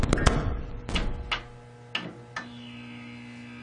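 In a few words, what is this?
electrical hum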